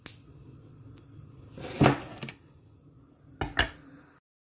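Knocks and clunks of a stainless steel pot of potatoes in water being handled on the hob: a click near the start, a louder clunk about two seconds in, and another about a second and a half later.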